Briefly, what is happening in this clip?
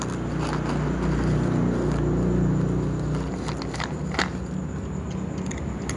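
A cat crunching dry kibble from a plastic container, with scattered sharp clicks and crackles.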